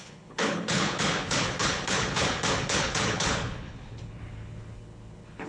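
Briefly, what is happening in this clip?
Hammer blows at the steel-stud framing and drywall of a door opening.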